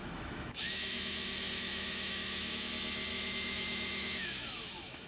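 Mini bead lathe's small electric motor switched on and spinning a chucked poplar handle with no tool cutting, a steady high whine. It then switches off and winds down, the whine falling in pitch until it stops.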